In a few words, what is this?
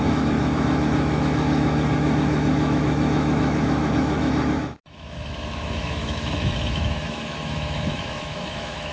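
chainsaw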